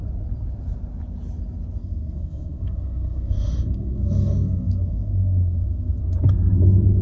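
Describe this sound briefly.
Low, steady rumble of a car's engine and tyres heard from inside the cabin while driving slowly.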